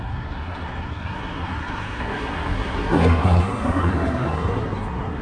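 A car driving past close by on the street. Its tyre and engine noise swells to a peak a little past halfway, drops in pitch as it goes by, and fades away over a steady low traffic hum.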